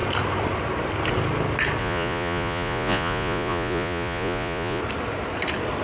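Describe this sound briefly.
Close-up eating sounds: a metal spoon and fork clinking and scraping against a plate in sharp, irregular clicks, between bouts of chewing fried rice.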